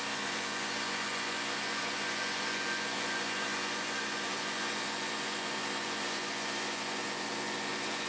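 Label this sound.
CNC mill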